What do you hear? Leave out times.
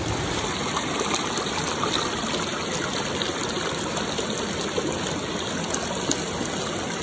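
A small, fast creek running over stones, a steady sound of flowing water.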